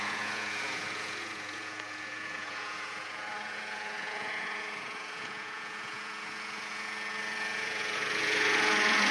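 Radio-controlled AS350 scale model helicopter in flight: the steady whine of its motor and rotors. It fades as the model flies off and grows loud near the end as it passes close overhead.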